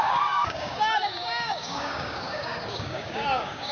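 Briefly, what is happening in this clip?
Gym sounds of a youth basketball game: a basketball bouncing on the court floor amid overlapping shouts and chatter from players and spectators, echoing in a large hall.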